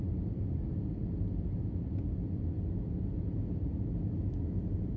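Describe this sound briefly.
Steady low cabin roar inside an Airbus A321 airliner on approach, heard from a window seat over the wing: engine and airflow noise.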